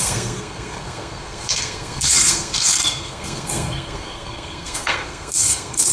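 Handling noise: several short, hissy scrapes and rustles, one after another, with a faint thin whine in the middle.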